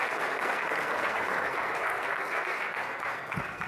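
Audience applauding: many hands clapping in a dense, steady patter that thins and fades out near the end.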